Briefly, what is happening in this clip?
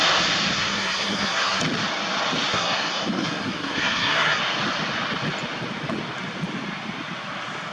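Airbus A400M's four Europrop TP400 turboprops with eight-bladed propellers, droning as the transport climbs away after takeoff. The sound is loud and rumbling, and fades gradually as the aircraft recedes.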